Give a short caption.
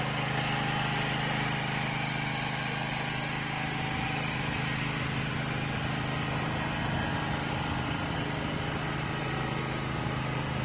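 Kubota RCK54P-400Z zero-turn mower's engine running steadily at an even speed.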